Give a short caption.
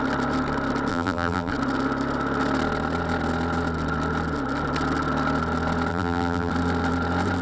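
Gas Gas 450 Wild HP enduro motorcycle's single-cylinder four-stroke engine running hard on a dirt track.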